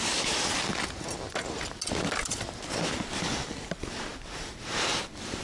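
Jacket-sleeve rustling and a handful of sharp clicks, several of them close together about one and a half to two and a half seconds in, as the fishing line is jerked by hand over an ice hole, working a lure retriever to knock free an ice jig snagged on an underwater branch.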